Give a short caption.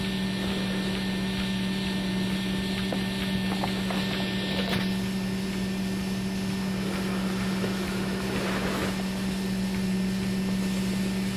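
Motorised treadmill running at a steady speed with a constant electric hum.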